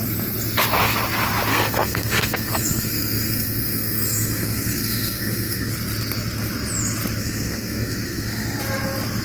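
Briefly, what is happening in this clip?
Steady chorus of crickets and other insects.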